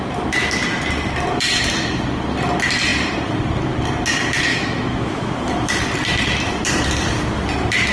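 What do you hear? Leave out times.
Induction cap sealing machine running, its cooling fans and conveyor making a steady low noise.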